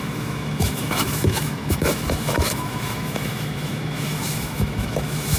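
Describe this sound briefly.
Paperback books being lifted, handled and set down in a box: scattered taps and knocks.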